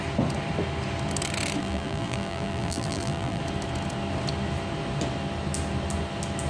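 Hands working a wiring bundle and cable ties: faint clicks and brief rustles over a steady low hum, with a light knock about half a second in.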